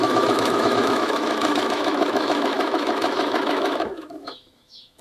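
Bernina sewing machine stitching a seam through layered bag fabric at a steady speed, with an even run of stitches; it stops about four seconds in.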